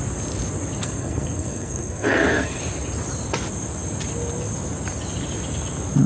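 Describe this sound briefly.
Steady high-pitched chorus of insects.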